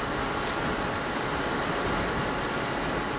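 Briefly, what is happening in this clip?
Steady, loud rush of airflow over the onboard camera of a Firstar 2000 RC motor glider in flight, with a few faint steady tones underneath.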